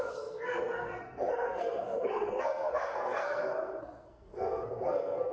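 Many dogs barking at once in animal-shelter kennels, their barks overlapping into a continuous din, with a brief lull about three and a half seconds in.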